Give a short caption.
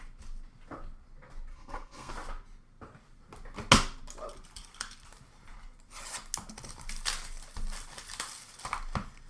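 Hands tearing open a cardboard 2005-06 Fleer Ultra retail hockey card box and its foil card packs: an irregular run of crinkling and tearing with handling knocks.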